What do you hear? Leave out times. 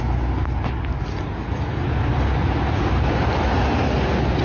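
City street traffic.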